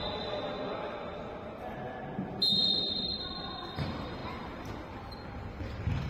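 Referee's whistle blown once, a shrill blast of about a second and a half, starting sharply a little after two and a half seconds in. Beneath it are the voices of players and spectators and the thuds of a ball bouncing, echoing in a sports hall.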